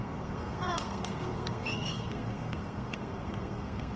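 Steady low outdoor rumble, with a few faint clicks and a short voice-like call about a second in.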